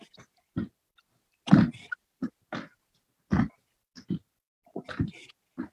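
People doing squat jumps on a wooden floor: short bursts of landing thuds and effortful, grunting breaths, about one a second.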